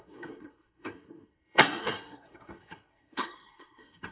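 A run of sharp metal clanks and scrapes as a stuck mower-deck spindle pulley is worked loose from its splined shaft. The loudest knocks come about two seconds in and again about three and a half seconds in, each with a brief metallic ring.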